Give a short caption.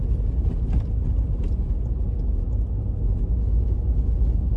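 Car driving on a snow-covered road, heard from inside: a steady low rumble of engine and tyres, with a few faint clicks scattered through it.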